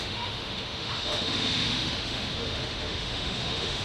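City street noise: a steady traffic hum with voices in the background, and one sharp knock just at the start.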